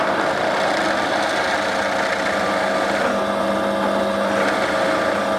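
Drill press running steadily while its bit bores a hole into a small wooden block held in a jig: a constant motor hum mixed with the noise of the bit cutting wood.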